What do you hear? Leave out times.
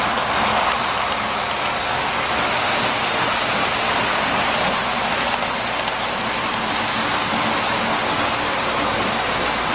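Model freight train running on the layout: a steady rolling whirr of wheels on track and motors.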